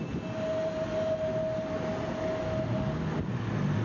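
Blackpool Boat Car 600 tram approaching unseen on the rails, a steady rumble with a held mid-pitched whine that fades about three seconds in.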